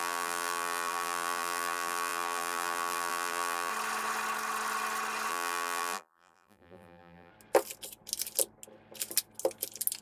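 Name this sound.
drill press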